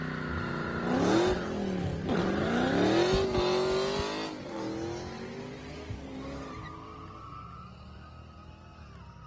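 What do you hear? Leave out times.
A car engine revving hard, its pitch rising and falling, with tyres squealing.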